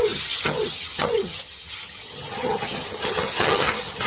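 Fast river water rushing around a bridge pier, a steady hiss, with four short cries falling in pitch in the first second and a half.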